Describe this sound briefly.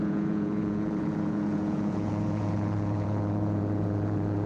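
Light aircraft's engine and propeller running steadily in flight, heard from on board.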